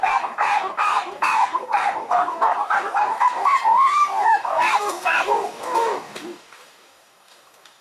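Macaque monkeys calling: a rapid, dense run of short calls, each rising and falling in pitch, several a second. The calls die away about six seconds in, leaving only faint background.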